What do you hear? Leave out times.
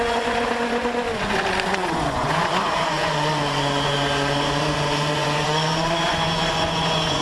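Yamaha KT100 two-stroke kart engines racing at full throttle.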